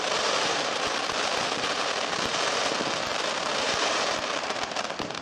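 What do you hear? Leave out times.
Molotov Mines consumer firework, a cake of mines firing from the ground.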